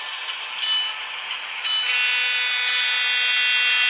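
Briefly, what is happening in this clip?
Sound-equipped model diesel switcher locomotive.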